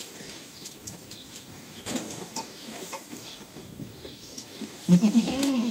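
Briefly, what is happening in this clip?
Goats in a stable.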